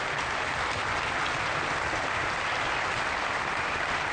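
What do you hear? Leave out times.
Theatre audience applauding steadily.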